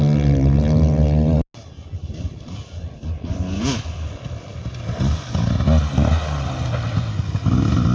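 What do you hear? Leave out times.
Off-road motorcycles racing past on a dirt track one after another, their engines revving up and falling back as they go through the gears.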